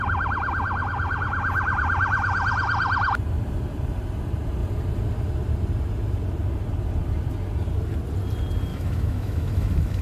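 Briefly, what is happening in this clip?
A siren warbling rapidly and evenly over the low rumble of a car cabin.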